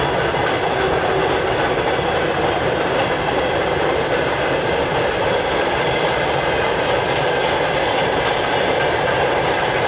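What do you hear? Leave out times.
Freight train passing, hauled by a Soviet VL-series electric locomotive.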